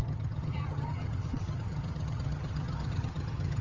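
Steady low rumble of a motorboat engine running nearby on the water, with a faint distant voice about a second in.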